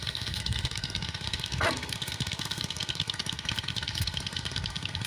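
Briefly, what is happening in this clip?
Small Chinese diesel engine of an irrigation water pump idling with a steady, fast knocking beat.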